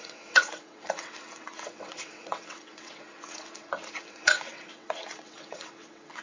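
Metal spoon spreading and stirring thick orange marmalade over baby carrots, vegetables and chicken in a slow cooker crock: scattered scrapes and light clinks of the spoon against the food and the pot, busiest right at the start. A faint steady hum runs underneath.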